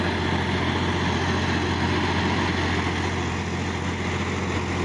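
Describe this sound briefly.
Sonalika DI-50 RX tractor's diesel engine running steadily as the tractor works its way through a flooded, muddy field.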